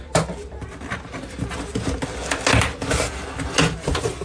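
Cardboard shipping box being opened by hand: flaps pulled apart and folded back, with scraping cardboard and several sharp snaps. The loudest snaps come about two and three-quarter seconds in and near four seconds in.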